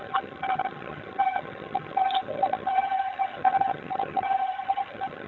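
Electric mixer motor whine, heard over a video call and broken into a string of short, steady-pitched beeps of uneven length.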